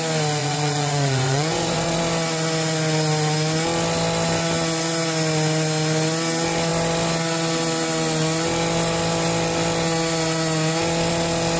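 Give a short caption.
KisanKraft KK-CSP-5720 two-stroke petrol chainsaw running at high revs, cutting through a log.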